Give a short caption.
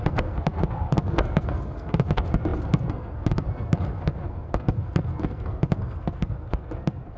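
Fireworks display.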